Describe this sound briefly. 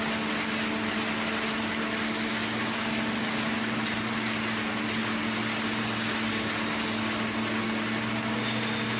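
Horizontal hydraulic baler running.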